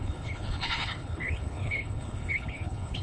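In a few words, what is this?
turkey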